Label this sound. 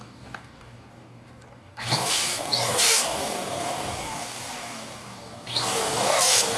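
balloon pump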